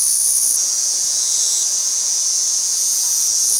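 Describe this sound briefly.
A steady high buzzing chorus of insects.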